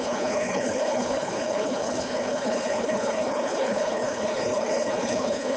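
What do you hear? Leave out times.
Homemade waste-oil burner, fed by compressed air, firing a melting furnace: an even, unbroken rushing noise.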